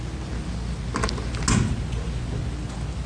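Screwdriver working a terminal screw on a Luxpro thermostat's wall plate: a few faint clicks and taps of metal on the screw and plastic terminal block, the sharpest about one and a half seconds in.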